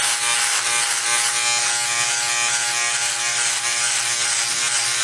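Philips OneBlade electric trimmer-shaver running with a steady buzz as it is drawn over stubble on the jaw and neck.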